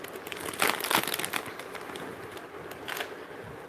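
Clear plastic jewellery packets crinkling as they are handled, with a cluster of rustles about a second in and a shorter one near the end.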